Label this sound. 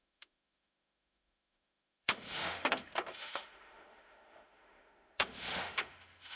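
rifle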